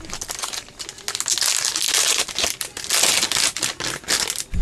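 Foil wrapper of a trading-card pack crinkling and tearing as gloved hands rip it open, a run of loud crinkles from about a second in, loudest about three seconds in.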